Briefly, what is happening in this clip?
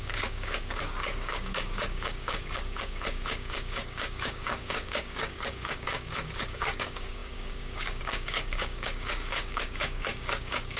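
Tarot deck being shuffled by hand.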